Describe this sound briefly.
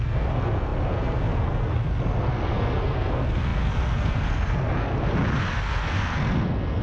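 Wind buffeting the microphone of a skier racing downhill at speed, a steady low rumble.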